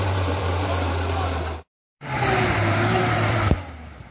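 Lada Niva's engine running steadily under load as the car wades through deep creek water washing over its bonnet. After a brief gap of silence just after two seconds, the engine revs, rising and falling as the car pushes on through the water, then fades near the end.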